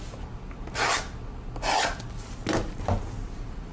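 Plastic shrink wrap being scratched and torn off a cardboard trading-card box by gloved hands, in four short strokes that come closer together towards the end.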